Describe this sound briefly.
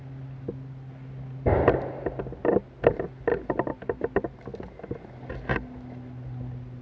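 Airsoft gunfire.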